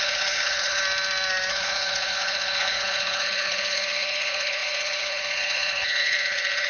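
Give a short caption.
Kitchen Mama battery-powered electric can opener running on top of a can, its small motor whining steadily as it travels round the rim cutting the lid.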